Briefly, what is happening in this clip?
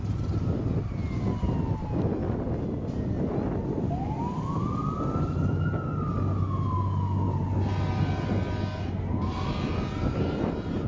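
Fire truck engine running.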